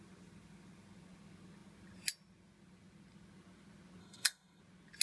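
Three sharp metal clicks from a Zippo lighter's hinged lid being flicked open and snapped shut: one about two seconds in, then two close together near the end.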